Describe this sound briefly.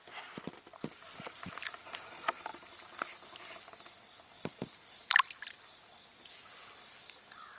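Small stones clicking and clacking on a pebble beach and plopping into shallow lake water as a small child picks them up and tosses them.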